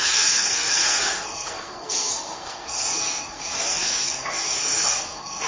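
Fishing reel whirring in repeated bursts of about a second each while a hooked fish is played on a bent rod.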